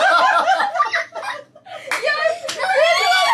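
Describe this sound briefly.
A family laughing and talking excitedly.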